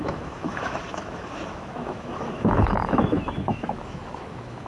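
Plastic kayak hull being dragged and bumped along a dirt bank, with a cluster of scrapes and knocks a little past halfway and smaller knocks around it.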